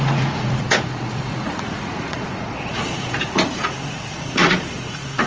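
Ratchet tie-down straps being hooked and tightened over a barrel grill in a pickup bed: a few separate sharp clicks and metal knocks, the loudest about three-quarters of the way through. A low hum fades out about half a second in.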